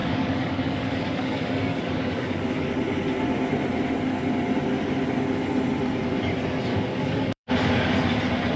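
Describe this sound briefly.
John Deere combine running steadily under load while harvesting soybeans, heard from inside the cab: an even mechanical drone with a constant hum.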